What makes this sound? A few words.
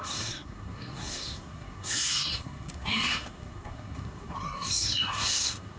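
kitten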